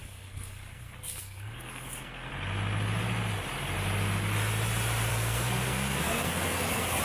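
Off-road SUV engine revved hard as the vehicle drives through a deep, flooded mud rut, with tyres churning mud and water. The revs climb sharply about two and a half seconds in, dip for a moment, then stay high.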